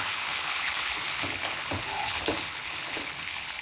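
Ivy gourd (kovakkai) pieces sizzling in oil in a kadai while a steel perforated ladle stirs them, with a few sharp clicks and scrapes of the ladle against the pan.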